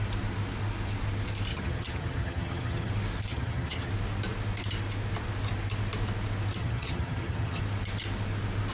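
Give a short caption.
Irregular sharp metallic clicks and ticks of a spanner working the nut that fixes the electric motor attachment to a sewing machine, as the motor is tightened in place to hold the drive belt taut.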